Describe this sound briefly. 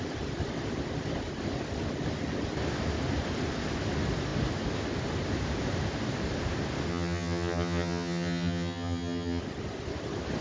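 Huibang Falls, a tall waterfall, pouring down a rock face into its plunge pool: a steady rush of falling water.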